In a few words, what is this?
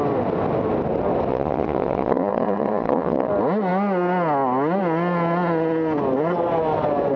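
dirt bike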